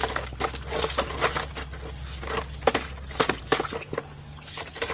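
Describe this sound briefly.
Hands scrubbing and rubbing a snake carcass in a plastic basin of water, with constant splashing, sloshing and wet slapping.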